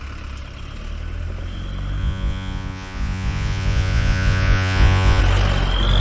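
Road vehicle engine running on the move, its pitch shifting up and down, with road and wind noise building as it gets louder. A thin high whine comes in near the end.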